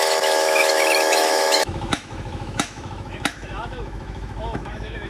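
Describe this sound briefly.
Hand work on a truck differential.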